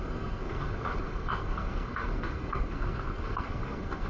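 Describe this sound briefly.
Underwater crackling.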